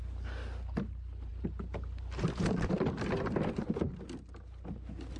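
Handling noise on a fishing kayak: a dense run of knocks and scraping against the hull in the middle, then scattered clicks, over a steady low rumble.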